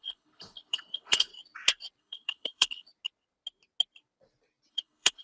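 Irregular clicks of typing on a computer keyboard, a few keystrokes a second with short pauses.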